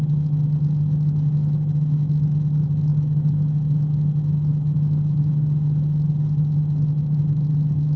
Soundscapes > Other
A recording of an air conditioning unit from outside, Close up.
air, conditioning, hum, machine, mechanical, noise, outdoor